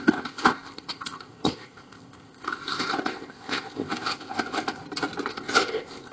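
Wiring and small parts being pulled out of a rotary-dial telephone's base by hand: irregular clicks, taps and scraping of wire, metal and plastic, with the sharpest clicks about a second and a half and one and a half seconds in.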